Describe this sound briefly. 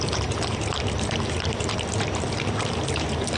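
A dog lapping up soup from a bowl close to the microphone.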